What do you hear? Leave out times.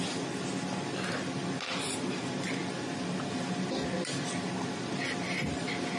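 Steady faint room hum with a few light clicks of a metal spoon against a ceramic bowl.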